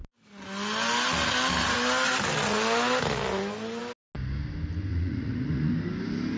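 Car engine held at high revs, wavering up and down, over the hiss and squeal of spinning tyres in a burnout. It cuts off abruptly about four seconds in, then an engine revs up again with its pitch rising steadily.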